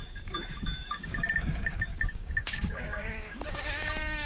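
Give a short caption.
A flock of sheep and goats bleating several times.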